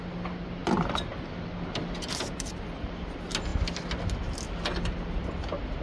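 A sharp knock about half a second in as a car battery is set down in the engine bay, followed by light metallic clicks and rattles of wires and clips being handled.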